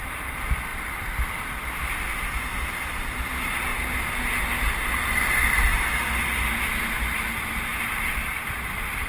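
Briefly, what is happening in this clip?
Wind buffeting the microphone of a camera riding along on a moving bicycle, an uneven low rumble over a steady rush of road noise.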